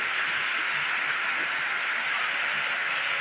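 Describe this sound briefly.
Fast-flowing floodwater rushing, a steady loud hiss.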